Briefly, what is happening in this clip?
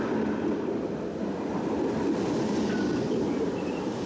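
Dublin DART electric multiple unit (8100 class) running alongside the platform.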